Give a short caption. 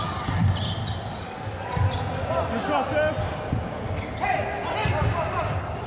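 Basketball dribbled on a hardwood gym floor.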